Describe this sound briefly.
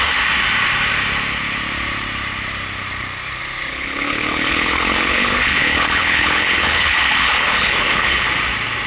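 KTM 690 Enduro's single-cylinder four-stroke engine on the move, repeatedly picking up and easing off through a run of bends.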